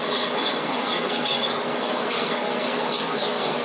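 Steady background hiss with faint, soft scratches of an eyeshadow brush being worked on the eyelid, and a few brief faint high squeaks about a second in.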